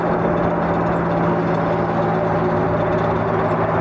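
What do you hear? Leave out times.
Gulfstream G150 business jet's twin Honeywell TFE731 turbofans running at low taxi power: a steady engine sound with several held tones.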